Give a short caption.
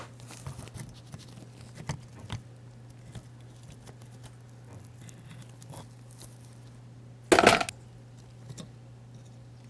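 A thin metal tool scraping and prying at a die-cast toy car body and its plastic base, giving scattered small clicks and scrapes.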